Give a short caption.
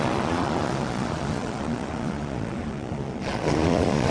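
Ocean surf: waves washing in and drawing back.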